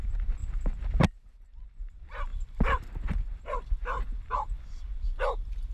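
A dog barking about seven times in quick succession, starting about two seconds in. Before the barks, a steady low rumble and one sharp knock about a second in, from the camera riding on a moving dog.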